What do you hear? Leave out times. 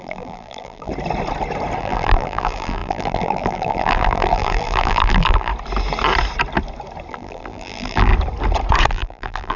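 Underwater sound of a diver's breathing.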